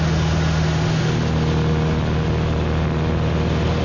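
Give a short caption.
Van's RV-8 single piston engine and propeller droning steadily in flight, a deep even hum over a steady rush of noise.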